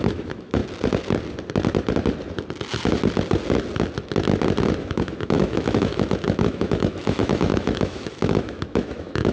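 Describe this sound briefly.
Professional fireworks display.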